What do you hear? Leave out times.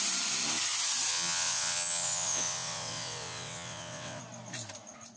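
Corded electric drill run in short trigger bursts while drilling rivet holes through a refrigerator door's metal edge.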